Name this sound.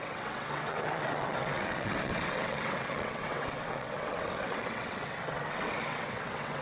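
ATV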